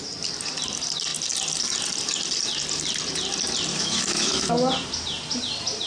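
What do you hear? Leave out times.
Water poured from a metal pot into a plastic tub, splashing steadily.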